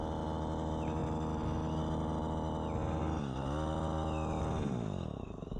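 Pole hedge trimmer's small engine running steadily at speed. The pitch dips briefly about halfway through and then falls.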